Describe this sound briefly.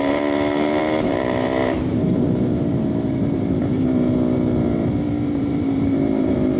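KTM RC250's single-cylinder four-stroke engine pulling under acceleration.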